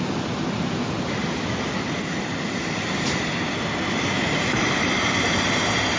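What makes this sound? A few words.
industrial machinery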